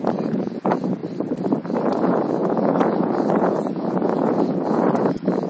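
Wind buffeting the microphone in a loud, dense rush that holds through most of the stretch and eases near the end.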